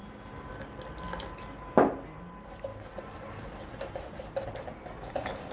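Wire whisk beating thick gram-flour batter in a stainless steel bowl, the wires clicking and scraping quickly against the metal sides as the batter is whisked smooth. A single knock sounds about one and a half seconds in.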